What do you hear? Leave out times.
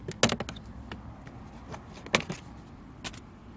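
Sharp clicks and knocks of hard plastic dashboard trim on a 2018 Dacia Logan as the side end panel is handled and pressed by hand: about five of them.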